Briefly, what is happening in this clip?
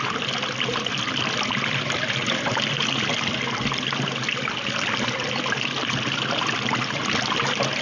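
Water running from an outdoor tap and splashing into a metal basin while vegetables are rinsed by hand.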